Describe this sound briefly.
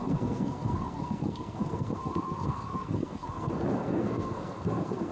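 Thunderstorm.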